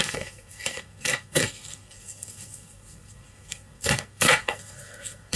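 Tarot or oracle cards being handled: a series of short, soft card swishes and taps, in two clusters with a quiet gap of about two seconds between them.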